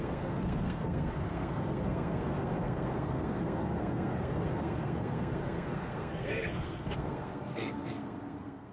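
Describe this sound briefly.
Steady road and engine noise of a car driving at highway speed, heard from inside the cabin.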